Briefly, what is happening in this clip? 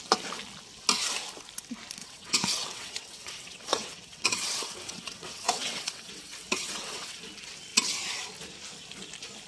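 Chicken curry frying in a metal karahi with a steady sizzle, while a flat metal spatula scrapes and knocks against the pan as the meat is stirred.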